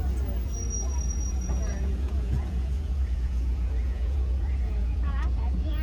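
Safari ride truck's engine running with a steady low rumble as it drives, with passengers' voices chattering around it.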